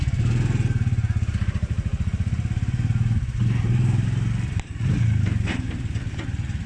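Small motorcycle engine running as the vehicle moves off and travels slowly, a fast steady putter that rises in level at the start. It briefly drops off twice, about three and a half and four and a half seconds in.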